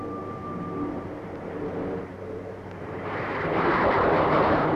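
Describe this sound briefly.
English Electric Canberra jet bomber taking off, its two Rolls-Royce Avon turbojets giving a steady whine.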